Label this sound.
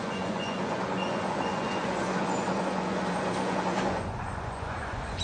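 traffic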